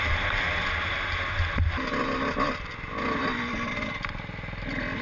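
Yamaha YZ125 two-stroke dirt bike engine running under a wash of wind and rolling noise, with two sharp knocks near the start and about one and a half seconds in. After that the engine eases off and runs quieter as the bike slows.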